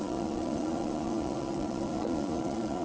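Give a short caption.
Steady electrical hum with one strong low tone over faint room noise.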